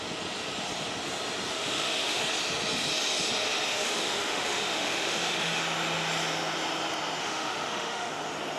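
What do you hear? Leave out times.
Ryanair Boeing 737's jet engines running at high power.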